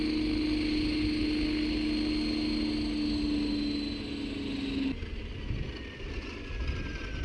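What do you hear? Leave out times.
Electric RC helicopter, an Align T-Rex 600 ESP, hovering with a steady rotor and motor hum that sinks slightly in pitch.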